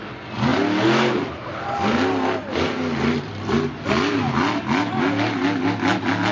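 Monster truck engine revving up and down over and over as the truck drives and turns, its pitch rising and falling about once a second.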